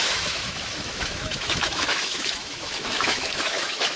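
Seawater rushing and splashing as it surges through a narrow rock channel, with wind buffeting the microphone.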